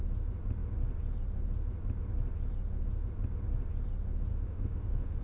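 Steady low rumble of a vehicle's engine and road noise heard from inside the cabin, with a faint constant hum above it.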